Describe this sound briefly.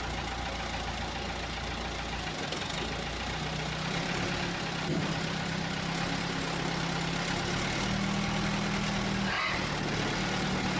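A 1990 JCB 3CX backhoe loader's four-cylinder diesel engine running.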